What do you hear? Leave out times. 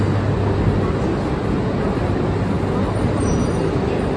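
E3-series Tsubasa Shinkansen pulling slowly out along the platform, a steady rumble of wheels and traction motors with a low hum.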